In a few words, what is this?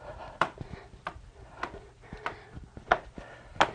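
footsteps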